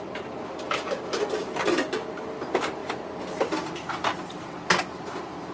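Wooden chopsticks tapping and scraping as loaches are laid out on a paper-lined metal tray: a run of light clicks, with one sharper knock about four and a half seconds in. A faint steady hum sits underneath.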